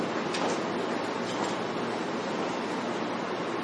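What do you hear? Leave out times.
Steady background noise that runs unchanged throughout.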